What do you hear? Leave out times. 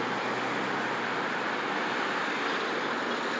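Road traffic passing through a busy intersection: a steady wash of car and SUV engine and tyre noise that swells and fades as vehicles go by.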